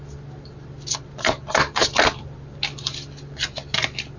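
A deck of oracle cards being shuffled by hand: about a second in, a quick run of sharp card slaps, then lighter flicks and ticks as a card is pulled from the deck.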